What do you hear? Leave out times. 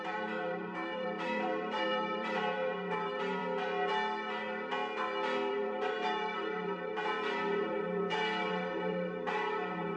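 Church tower bells pealing.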